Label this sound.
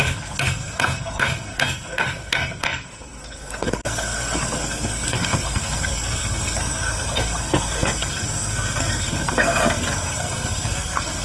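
hammering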